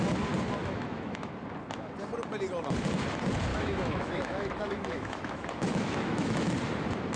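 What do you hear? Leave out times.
Professional aerial fireworks display: a continuous, dense run of shell bursts and sharp reports, one after another without a break.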